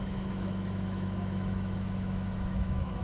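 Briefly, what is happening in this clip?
Mobile crane's diesel engine running with a steady low drone.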